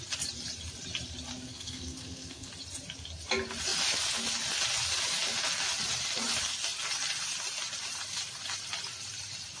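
Chopped red onions sizzling and crackling in hot oil in a nonstick wok. About three and a half seconds in, a wooden spatula knocks the pan and stirs them, and the sizzle turns much louder, then slowly dies down.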